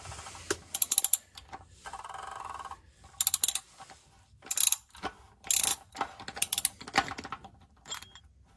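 A 3/8-inch ratchet clicking in quick runs as it turns a cup-type filter wrench to unscrew a Toyota's oil filter housing, with separate sharper clicks between the strokes.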